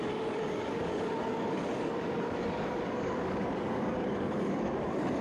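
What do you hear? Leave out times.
Moscow Metro 81-740/741.1 'Rusich' train pulling out of the station: a loud, steady rolling rumble of wheels on rail, with a motor whine that rises slowly in pitch as the train gathers speed.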